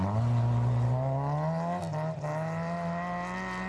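Honda rally car's engine accelerating hard away, its pitch climbing, with a short break for a gear change about two seconds in before it climbs again.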